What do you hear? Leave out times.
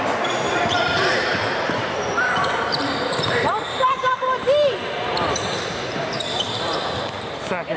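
Gym sound from a basketball game.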